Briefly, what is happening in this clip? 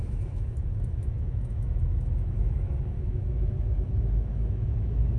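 Steady low rumble of a vehicle's engine and road noise heard from inside the cab, with no sudden events.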